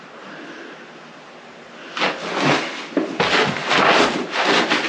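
A person getting up off a plywood board on the shop floor: irregular scuffs, rustles and wooden knocks starting a little over one and a half seconds in, loudest about halfway through, after a faint quiet start.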